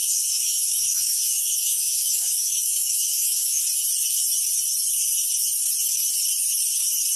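Steady high-pitched drone of an insect chorus, unchanging throughout, with faint scattered rustles beneath.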